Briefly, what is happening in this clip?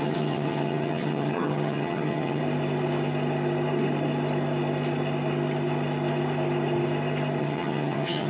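Scattered clicks and taps of a screwdriver working the screws and metal chassis of a Sharp 939 cassette deck mechanism as its remaining screws are fastened, over a steady low hum.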